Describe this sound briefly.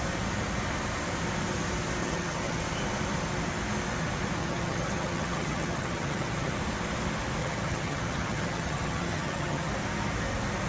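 Bystronic BySpeed Pro 3015 CNC laser cutter at work cutting sheet metal.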